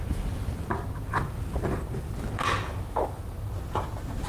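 Hands handling a ball of pizza dough and setting it on a plastic lid on a countertop: faint rubbing with a few light taps, and one sharper click about two and a half seconds in.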